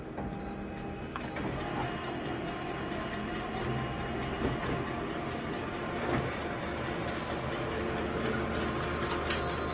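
Colour office photocopier running through a copy job: a steady mechanical whir with a few light clicks, growing a little fuller about seven seconds in.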